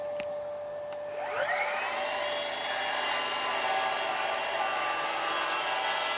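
Milwaukee FUEL cordless sliding mitre saw spinning up with a rising whine about a second in, over a steady hum. It then cuts through a James Hardie fibre cement plank with a high whine and a loud grinding hiss.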